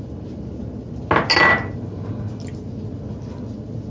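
A small glass prep bowl clinking as it is handled, a short knock with a brief ring about one and a half seconds in, over quiet room noise.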